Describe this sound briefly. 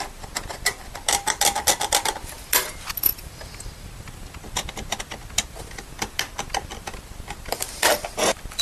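Light clicks and rattles of plastic parts being handled.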